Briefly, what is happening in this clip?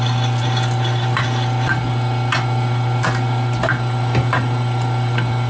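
Electric meat grinder running with a steady low hum while grinding baked potato, which comes out through the grinder plate.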